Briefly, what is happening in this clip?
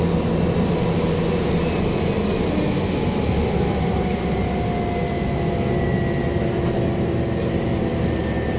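Single-engine turboprop aircraft heard from inside the cockpit, running steadily on the ground before takeoff.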